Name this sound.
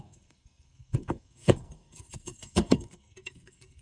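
machete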